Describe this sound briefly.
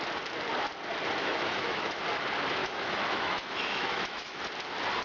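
Pennies rolling and spiralling around the steel bowl of a coin-vortex funnel: a dense, steady metallic rattle made of many small clicks.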